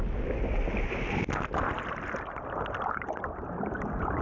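Churning water heard underwater: a muffled rush with bubbling clicks and pops, and a few louder knocks about one and a half seconds in.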